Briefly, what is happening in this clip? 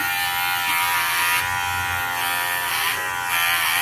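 Wahl Arco cordless dog clipper running as it cuts through a poodle's leg coat, a steady electric hum that wavers slightly in pitch.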